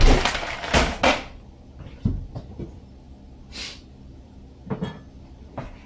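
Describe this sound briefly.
Kitchen refrigerator and cupboard doors closing and items handled on the counter: a series of about seven separate thunks and knocks.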